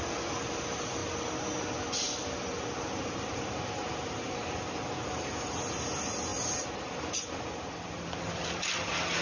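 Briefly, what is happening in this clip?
Tyre-retreading workshop noise.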